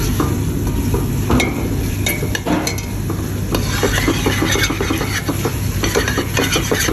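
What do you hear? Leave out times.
Steel spoon stirring a frying tomato and ginger-garlic masala in a stainless steel pot, over a steady sizzle. The spoon scrapes and clicks against the metal.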